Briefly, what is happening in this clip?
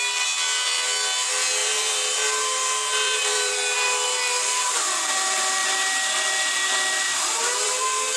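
Drill Master handheld electric planer running as it shaves a weathered oak pallet board, cut depth set to 1/32 inch.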